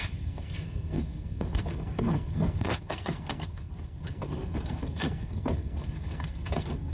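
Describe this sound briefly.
Small clicks and knocks of a screw, washers and spacer against a mud flap as it is held to the fender liner and the screw hand-started.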